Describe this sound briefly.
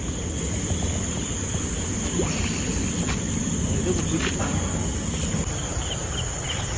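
Night insect chorus: crickets trilling in a steady high-pitched drone, over a low rumble of outdoor background noise.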